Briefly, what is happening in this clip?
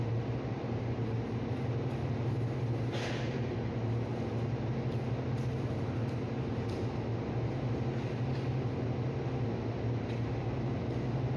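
Steady low hum of a ceiling-mounted cooling unit's fan and motor.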